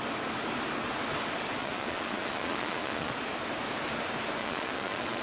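Steady rushing of small waves washing onto a sandy river beach, even and unbroken.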